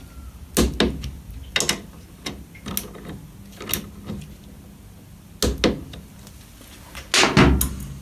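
A torque wrench on the front brake caliper bolts of a BMW superbike gives a scattered run of short, sharp metallic clicks and knocks as the bolts are tightened. The loudest knock comes near the end.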